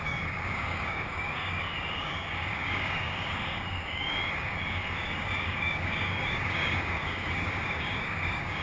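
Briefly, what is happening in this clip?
Steady rush of wind over the microphone of a camera on a paraglider in flight.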